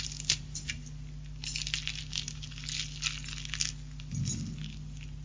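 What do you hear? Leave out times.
Metallic jangling and clinking in irregular flurries over a steady electric hum, the quiet noise opening of a lo-fi noise-rock demo track.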